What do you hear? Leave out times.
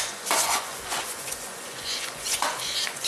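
Hand-lever grease gun being pumped into a cone-type bearing packer, forcing grease into a tapered roller wheel bearing.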